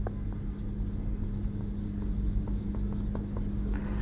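A marker pen writing on a whiteboard: soft scratching strokes and small ticks as a word is written out, over a steady low hum.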